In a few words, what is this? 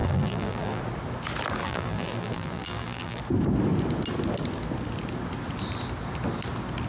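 lighter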